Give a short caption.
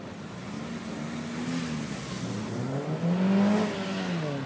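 A car engine revved again and again.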